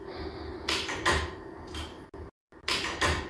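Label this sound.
clicking mechanism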